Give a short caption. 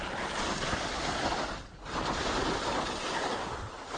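Wind rushing over a GoPro's microphone during a fast ski run, mixed with skis scraping through soft snow.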